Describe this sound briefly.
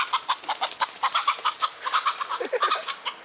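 Chickens clucking rapidly and excitedly as the dog chases them.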